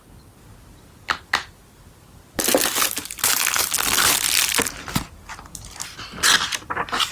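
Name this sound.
plastic packaging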